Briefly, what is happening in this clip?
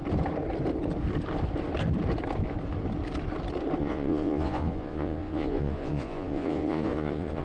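Rockrider mountain bike rolling over rocky singletrack: a steady rumble of the tyres on dirt and stones, with frequent small knocks and rattles from the bike over rough ground.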